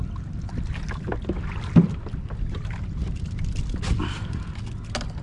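Water slapping against a small wooden outrigger boat's hull with wind buffeting the microphone, under a scatter of knocks and rattles from gear being handled on board. The loudest is a single thump about one and a half seconds in.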